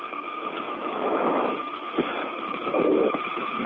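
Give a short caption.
Open radio channel hiss with faint steady tones on the space-to-ground communications loop.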